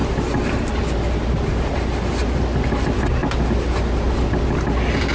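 A cloth rubbing over a small metal fishing-reel gear as it is wiped clean, with faint light clicks of the part being handled. The rubbing gets louder near the end as the cloth passes close.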